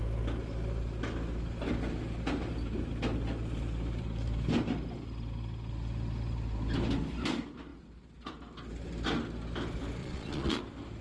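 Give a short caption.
Backhoe loader's diesel engine running at a steady speed, with scattered knocks and clatters as it works.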